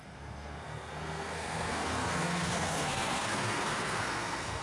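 A road vehicle driving past: engine hum and tyre noise swell to a peak about three seconds in, then fade away.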